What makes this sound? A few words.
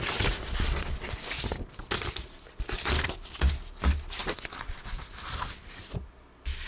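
handling noise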